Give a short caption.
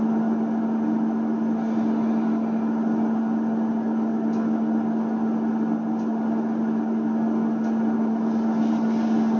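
Steady electric hum of a stopped electric train's onboard equipment, heard from inside the carriage.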